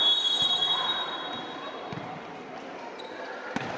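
Volleyball rally in a gym: a high, steady whistle tone starts about a fifth of a second in and holds for about two seconds over hall noise, and a sharp ball hit sounds just before the end.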